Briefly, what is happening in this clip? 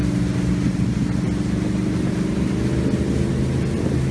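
Regal 2500 powerboat's engine running steadily at cruising speed, with wind buffeting the microphone and water rushing past the hull.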